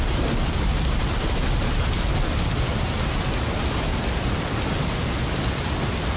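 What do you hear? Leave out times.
Steady rain with rolling thunder.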